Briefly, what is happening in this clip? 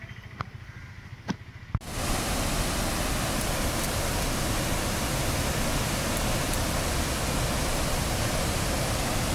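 Muddy floodwater pouring through a dam's open spillway gates.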